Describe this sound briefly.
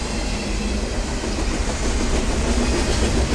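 Double-stack intermodal container cars rolling past at speed: a steady noise of steel wheels on the rails.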